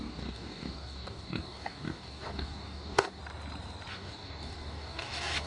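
Pigs grunting in a string of short, low grunts as they come to be fed, with one sharp click about three seconds in. Near the end comes a brief rustling rush as feed is thrown out of a bucket, over a steady high chirring of crickets.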